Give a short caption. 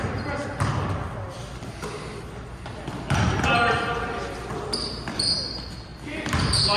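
Basketball bouncing on a gym floor during play, with voices of players and spectators echoing through the large hall.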